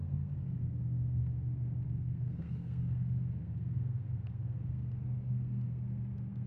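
Steady low mechanical rumble, like an engine or machine running nearby, that drops away near the end.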